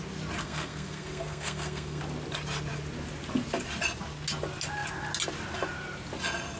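Meat cleaver chopping boiled beef intestine on a wooden chopping block: scattered sharp knocks, with several louder chops in quick succession a little past halfway.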